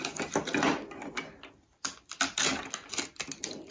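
Pink hard-plastic surprise-toy ball being pried open compartment by compartment: a run of sharp plastic clicks and taps, with a brief pause about halfway through.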